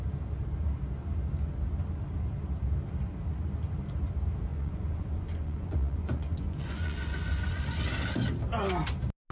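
Cordless drill boring into tough old wood overhead. It whines at speed for nearly two seconds near the end, then a sharp knock, over a steady low hum.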